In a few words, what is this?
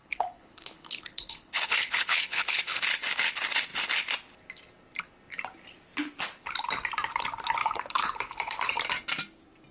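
knife chopping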